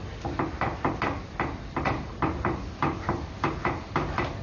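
Spoon stirring a thin, watery paste in a nonstick frying pan, scraping and tapping against the pan in quick regular strokes, about four or five a second.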